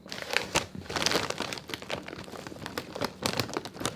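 A Ruffles potato chip bag crinkling as it is picked up and tipped to pour out chips, a dense, irregular crackle that starts about a third of a second in and keeps on.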